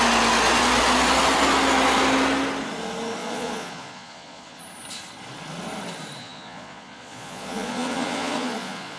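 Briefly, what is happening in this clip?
Peterbilt 320 garbage truck's diesel engine idling steadily, with a few knocks as cans are tipped into its front-loader container.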